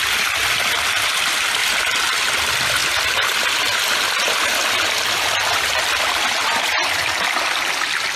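Small spring water trickling over rock and through soil and roots, a steady splashing trickle. It cuts out for an instant about six and a half seconds in.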